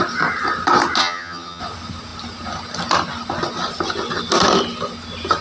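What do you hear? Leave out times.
A small plastic bucket knocking and scraping on a hard floor as a Rottweiler puppy pushes and mouths it in play. The knocks come irregularly.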